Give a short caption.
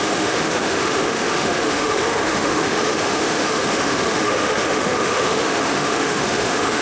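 Hand-held blow dryer with a flat concentrator nozzle running steadily, blowing hot air onto an adhesive skin on a wristband to make the adhesive tacky and shrink the skin onto the band.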